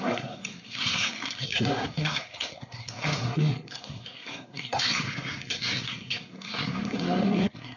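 Hands swishing and rubbing raw shrimp in a bowl of water, with irregular splashing and sloshing. Near the end a steadier run of water stops suddenly.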